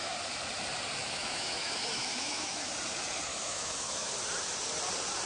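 Steady rushing hiss at an even level, with faint voices underneath.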